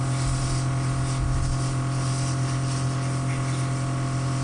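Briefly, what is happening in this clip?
Craftwell eBrush airbrush compressor running with a steady hum, with the hiss of air and liquid makeup spraying from the siphon airbrush swelling and fading as the flow is adjusted.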